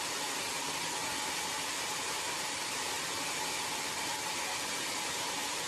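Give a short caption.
Sawmill band saw running and cutting lengthwise through a large log: a steady, unbroken hiss with a faint whine.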